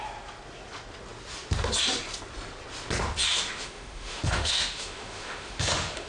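Karate sparring: strikes and blocks landing between two fighters, one of them in a padded chest protector and headgear. It comes as five sharp hits, roughly one every second and a half.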